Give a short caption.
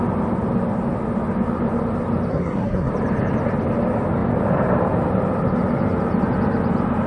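Double-stack freight train rolling steadily around a curve: a continuous rumble of diesel locomotives and wheels on rail.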